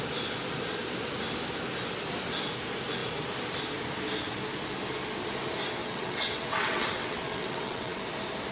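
Industrial pellet burner running, with its belt-driven electric motor: a steady mechanical drone and rushing noise, with light high ticks at irregular intervals of about half a second.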